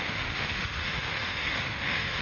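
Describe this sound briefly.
Steady rush of storm wind and heavy seas around a ship ploughing through rough water, with wind buffeting the microphone.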